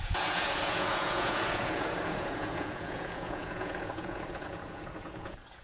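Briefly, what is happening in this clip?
Water poured from a plastic jug into a stainless steel pot of raw meat and vegetables, adding the water for the meat broth.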